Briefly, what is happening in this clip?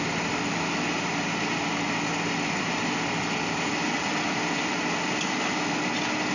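JCB backhoe loader's diesel engine running steadily, a continuous hum with no let-up.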